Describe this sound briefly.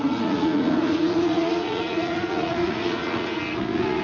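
Several F600 autograss buggies racing with their 600cc motorcycle engines at high revs.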